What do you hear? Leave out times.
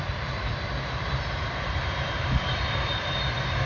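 NS ICMm "Koploper" electric multiple unit, three sets coupled, running past.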